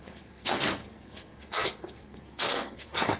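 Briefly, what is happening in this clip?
Cordless drill/driver running in short bursts as it backs screws out of a galvanized steel fan coil unit casing, with the clinks and knocks of sheet-metal panels and loose screws being handled.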